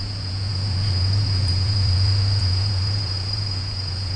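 Night insects trilling continuously at one high pitch over a steady low hum.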